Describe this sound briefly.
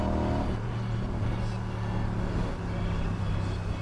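Motorcycle engine running at a steady, even pitch while cruising, heard from the rider's position.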